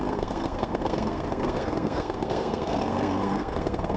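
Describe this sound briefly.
Two-stroke dirt bike engine, close to a helmet-mounted camera, revving up and down continuously as it is ridden.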